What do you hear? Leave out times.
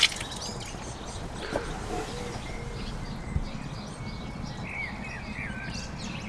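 Water pouring from a plastic watering can onto wood-chip-mulched soil, watering in young tomato plants.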